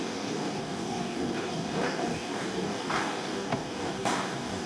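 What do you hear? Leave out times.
Steady hiss of escaping steam, as from a steam locomotive standing at the station.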